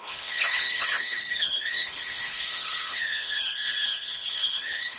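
Makita 18 V cordless trim router running at speed with a biscuit-slot cutter, cutting a slot in an oak handrail for a number 10 biscuit: a high whine that sags in pitch twice as the cutter bites and then recovers.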